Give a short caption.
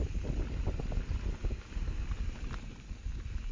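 Wind buffeting the camera microphone, mixed with tyre roll and rattle from a Santa Cruz Hightower 27.5+ mountain bike riding a forest trail.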